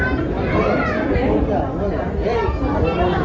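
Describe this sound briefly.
Chatter of several people talking at once.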